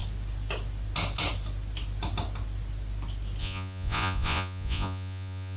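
Wooden spatula knocking and scraping against a stainless steel pot while pasta is tossed in its sauce: a few soft clicks and two pairs of sharper knocks, the louder pair about four seconds in, over a faint steady hum.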